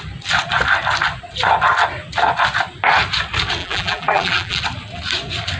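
Garlic, shallots and candlenuts being ground into a spice paste with a stone pestle in a stone mortar (ulekan): irregular scraping and crushing strokes, with two sharper knocks of stone on stone about two and a half seconds in and again a second later.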